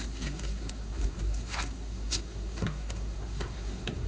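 Glossy slime being stretched and pulled by hand, giving scattered small sticky clicks and pops.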